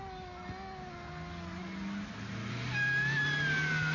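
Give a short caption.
Two cats yowling at each other in a face-off: long, drawn-out wavering howls that bend up and down in pitch, the warning calls of a standoff between rival cats.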